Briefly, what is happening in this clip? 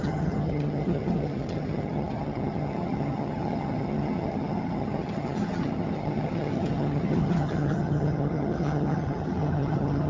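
Electric train on the metre-gauge Bernina line running steadily along the track, heard from the cab: a continuous rumble of wheels on rails with a few sharp clicks.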